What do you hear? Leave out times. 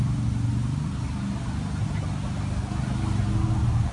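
A steady low rumble with no clear start or stop.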